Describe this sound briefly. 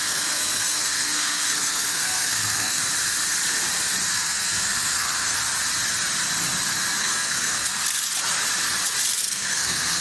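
Steady hiss from a running 5-gallon water bottle washing, filling and capping machine, with a few faint knocks along the line.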